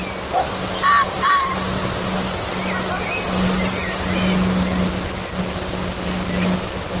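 A flying insect buzzing near the microphone, a steady low hum that swells and fades as it moves about. About a second in, two short harsh calls are heard, with faint bird chirps a little later.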